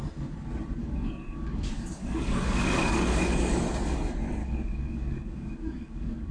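Cabin noise of a small electric minibus on the move: a steady low rumble from the ride and the road, with a faint steady high whine. About two seconds in, a louder rush of noise swells and fades over roughly two seconds.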